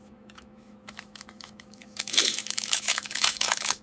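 Foil wrapper of a Panini Donruss basketball card pack crinkling and tearing as it is opened by hand, starting about two seconds in after a few faint rustles.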